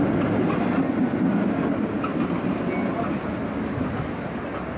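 Tram rolling past on its rails, a steady rumble that fades over the second half as it pulls away.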